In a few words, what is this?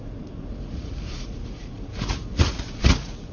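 power tool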